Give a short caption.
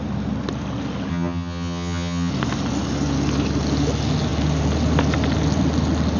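Butter sizzling as it melts in a hot cast iron skillet.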